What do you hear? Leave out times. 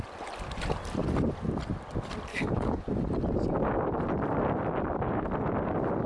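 Wind buffeting the microphone over the rush of small river rapids.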